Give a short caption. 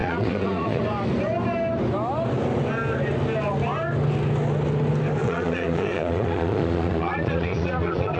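A pack of dirt-track sport modified race cars' V8 engines running hard around the oval, their pitch rising and falling as they throttle off and on through the turns. Crowd chatter close by is mixed in.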